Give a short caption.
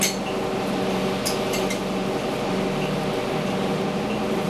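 Cabin sound of a 2010 Nova Bus LFS city bus: the engine and drivetrain hum at a steady pitch, with scattered rattles and clicks from the body.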